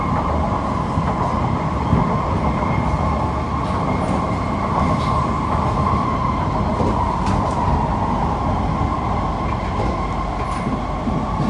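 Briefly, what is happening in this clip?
Ride noise inside a Kawasaki–CSR Sifang C151B metro train running at speed: a steady rumble of wheels on rail with a high, even whine held at a constant pitch.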